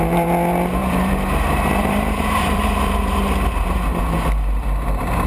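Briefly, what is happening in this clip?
Open-cockpit sports racing car's engine, heard from on board, driven hard on track: its note climbs under acceleration and drops back at each gear change and under braking, over and over.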